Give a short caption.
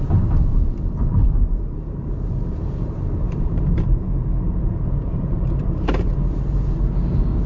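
A 2022 Audi A3 35 TFSI's 1.5-litre turbocharged four-cylinder engine and road noise heard from inside the cabin while driving: a steady low rumble, with a few sharp clicks.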